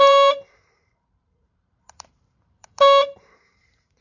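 Citroën 2CV's horn sounded by remote control: two short, loud single-pitch beeps about three seconds apart, with faint clicks just before each.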